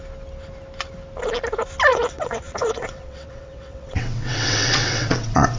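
Cloth wiping a knife blade, with a run of short falling squeaks from the cloth rubbing the steel, then a light click near the end as the blade is set down on the mat.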